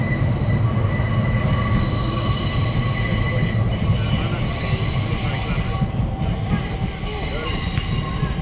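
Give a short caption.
A steady low rumble with a high whine made of several held tones.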